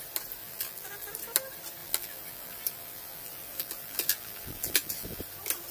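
Spoons and forks clinking and scraping against plates while eating, in irregular light clicks, with a couple of dull low thuds about four to five seconds in.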